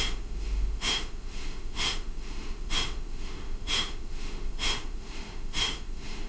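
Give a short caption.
Kapalabhati (breath of fire).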